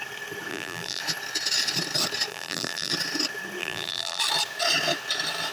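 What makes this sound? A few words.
wood lathe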